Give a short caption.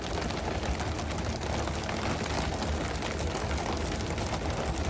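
Steady drone of a pole-and-line tuna boat's engine, with the hiss of its water sprayers spraying off the stern onto the sea surface.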